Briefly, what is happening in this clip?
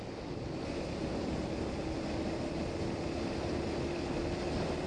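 Motorcycle riding at steady speed: engine hum under loud wind rush and tyre noise, the engine note drifting slightly up and down.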